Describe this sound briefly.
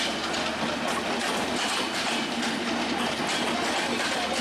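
Bangladesh Railway intercity passenger coaches rolling past at speed, their wheels clacking over the rail joints in a quick, steady run of clicks over the rumble of the train.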